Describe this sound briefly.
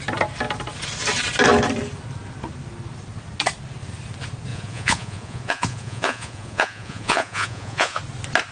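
Machete chopping bamboo: a long run of sharp chops that come faster and faster.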